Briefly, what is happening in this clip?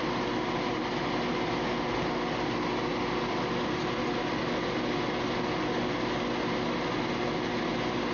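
Electric fan running with a steady hum: several steady tones over an even rush of air.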